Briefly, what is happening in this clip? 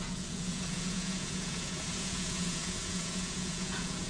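Beef slices sizzling on a gas-fired yakiniku table grill.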